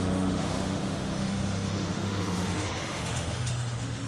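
A motor vehicle engine running steadily in the background, its pitch shifting a little partway through, with a sharp metallic clink of a tool near the end.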